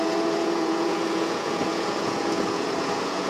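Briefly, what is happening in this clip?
Skid-steer loader's engine running loudly, its pitch rising and falling in steps as the machine works.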